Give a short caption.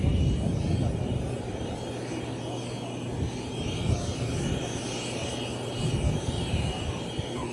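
Gloster Meteor F.8's twin Rolls-Royce Derwent turbojets running at low power as it lands: a steady jet rush with a faint high whine.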